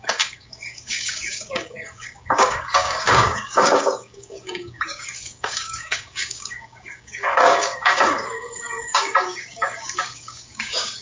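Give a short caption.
Water gurgling and trickling in irregular bursts, with scattered drips and clicks.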